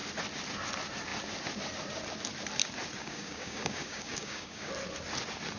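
Hand-held eraser wiping marker off a whiteboard: continuous scrubbing with quick back-and-forth strokes, and one brief sharp tick about three seconds in.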